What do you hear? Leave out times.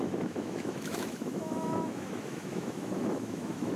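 Strong wind buffeting the microphone over small waves lapping at the shoreline.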